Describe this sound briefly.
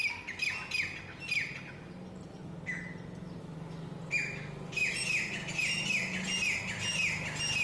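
Male grey francolin calling. It starts with scattered single notes.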